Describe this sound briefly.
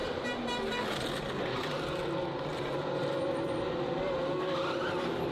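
Formula 1 car engine running during a pit stop: a steady drone that grows louder.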